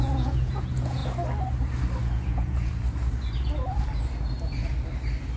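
Laying hens clucking in a few short, scattered calls over a steady low rumble.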